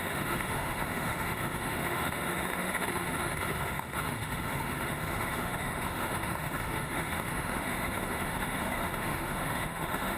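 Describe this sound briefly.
Polaris RZR side-by-side's engine running steadily as it drives over a dirt and gravel track, with tyre and gravel noise close to the bumper-mounted microphone.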